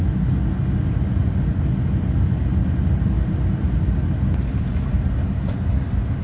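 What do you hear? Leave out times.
Boeing 787-9 cabin noise during taxi: a steady low rumble of the engines and air-conditioning, heard from inside the cabin.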